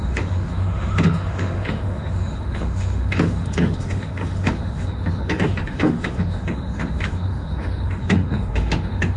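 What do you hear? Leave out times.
Backyard hens in their coop.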